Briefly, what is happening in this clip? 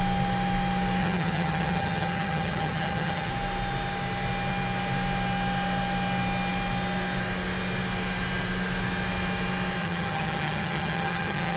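Steady machinery hum inside an Airbus A300's avionics compartment: a low drone with a thin, steady high whine above it.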